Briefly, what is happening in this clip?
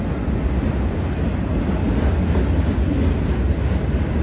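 Freight train of loaded auto rack cars rolling past, a steady rumble of wheels on rail with brief high wheel squeals.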